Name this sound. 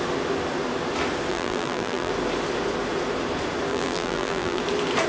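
camera gear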